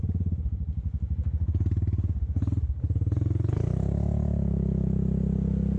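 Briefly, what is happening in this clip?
A Honda ATV's single-cylinder engine runs under load on a muddy trail, rising and falling in pitch as the throttle is worked.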